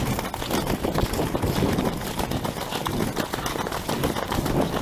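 Horses galloping across wet grass: a continuous run of hoofbeats under a steady rush of wind and rain on the microphone.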